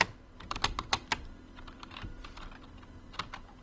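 Typing on a computer keyboard: sharp key clicks in short, irregular runs with gaps between them.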